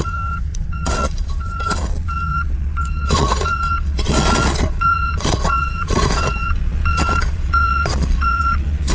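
A hoe chopping and scraping into red clay soil, a sharp strike about once a second, while a vehicle's reversing alarm beeps about twice a second and stops near the end, over the steady low rumble of a tractor engine.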